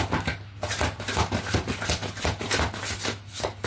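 A thick deck of cards shuffled by hand: a run of soft, irregular flicks and clicks as the cards slide and tap together.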